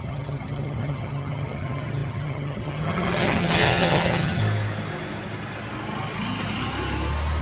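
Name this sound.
level crossing alarm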